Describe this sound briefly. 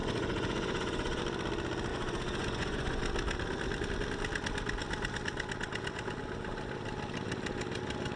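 Single-cylinder diesel engines of two-wheel walking tractors running steadily with a rapid, even chugging as they haul loaded trailers through deep mud.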